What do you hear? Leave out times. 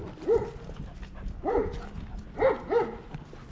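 A dog giving short, high-pitched whining calls in quick runs of three to five, over and over.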